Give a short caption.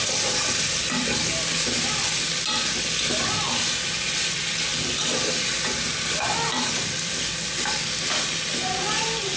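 Seasoned chicken drumettes sizzling as they brown in the oil of a pressure cooker pot, stirred with a spatula that scrapes around the pan, with a few sharp knocks of the spatula against the pot.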